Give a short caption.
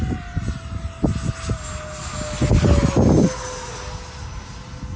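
Freewing F-35 RC jet's electric ducted fan whining as the model flies overhead.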